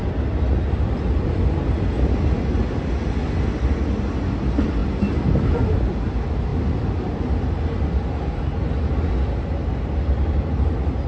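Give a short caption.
Passenger train running steadily on its track, a continuous low rumble of wheels on rails heard from the carriage window.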